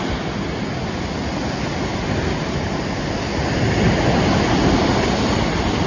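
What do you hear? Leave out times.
Sea waves breaking on rocks and washing up a sandy beach.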